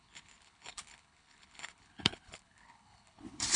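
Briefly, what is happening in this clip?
An animal's short high cries a few times, among scattered sharp knocks and scrapes on broken concrete rubble.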